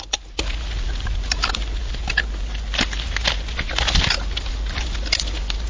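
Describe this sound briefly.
Steel toe clamps and an Allen key being handled and tightened on a milling machine's steel table.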